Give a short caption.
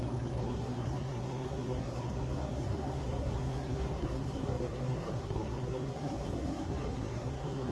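Semi-truck's diesel engine running steadily at cruising speed with tyre and road noise, heard from inside the cab as an even low drone.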